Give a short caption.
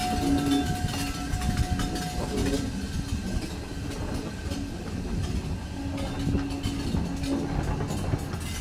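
Steam-hauled train of passenger coaches running out along the track, its wheels clacking over the rail joints and points. The sound fades as the train draws away.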